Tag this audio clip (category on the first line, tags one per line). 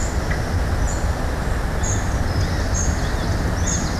Soundscapes > Nature
modified-soundscape
soundscape